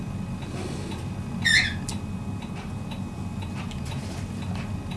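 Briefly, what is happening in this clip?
A dog and a cat play-wrestling, with four short high-pitched squeaks.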